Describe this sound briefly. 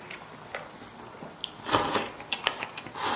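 A person slurping noodles and pickled cabbage from hot pot broth and chewing, with chopsticks tapping a stainless steel bowl.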